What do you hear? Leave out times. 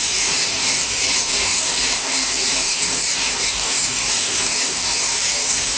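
Band sawmill running, its blade ripping a rengas log lengthwise into planks with a steady, hissing whine.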